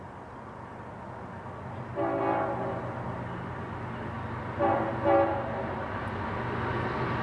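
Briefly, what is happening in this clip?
Approaching train sounding its horn.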